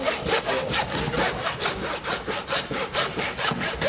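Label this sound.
saw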